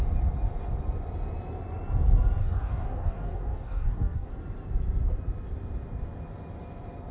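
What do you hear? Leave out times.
Six-car Mugunghwa passenger train running on the rails.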